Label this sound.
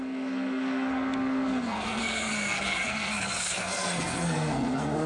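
rally car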